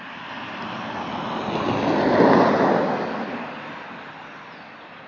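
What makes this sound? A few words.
aircraft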